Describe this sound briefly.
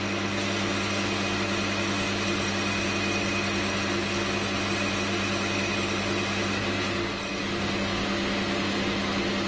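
Geared-head metal lathe running steadily with its chuck spinning while a boring bar takes a light cut inside a brass bush.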